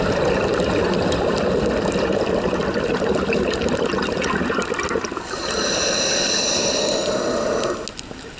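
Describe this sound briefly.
Scuba regulator breathing heard underwater: long stretches of bubbling exhaust noise, with occasional high hissing inhalations, broken by three short quieter pauses.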